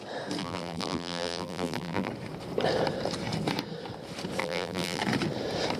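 Irregular clicks, knocks and rustling from a lobster pot being handled, as gloved hands work at its netting and plastic entrance to get a lobster out.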